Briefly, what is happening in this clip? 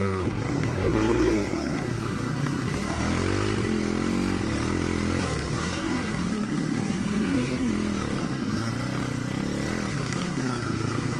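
Dirt bike engine running under the rider, its revs rising and falling continually as it picks its way along a rough forest trail, with the bike rattling over the ground.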